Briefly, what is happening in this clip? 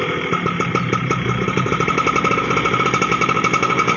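Yamaha F1ZR's two-stroke single-cylinder engine running through aftermarket racing exhausts, held around idle with the throttle blipped so the revs rise and fall.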